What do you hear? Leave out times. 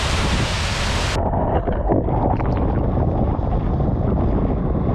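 Loud, steady rushing of a waterfall heard close up, with spray and wind buffeting the microphone.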